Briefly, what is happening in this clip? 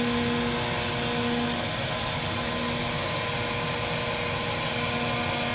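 Table-mounted wood router with a 1-1/2" round-over bit starting up at reduced speed.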